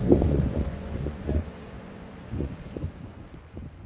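Wind buffeting the microphone in irregular low gusts, weakening and fading out near the end.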